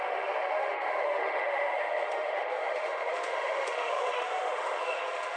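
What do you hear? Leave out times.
MTH Rail King O-gauge RS-3 diesel model locomotive running on three-rail track: its Proto-Sound 2 speaker plays a steady diesel engine sound, mixed with the model's motor and wheel noise.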